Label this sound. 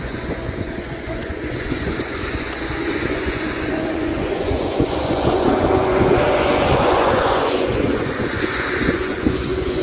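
aircraft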